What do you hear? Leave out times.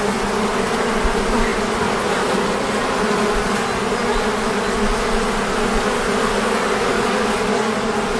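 A beehive's mass of bees buzzing together in a dense, steady drone, with a few brief low bumps now and then.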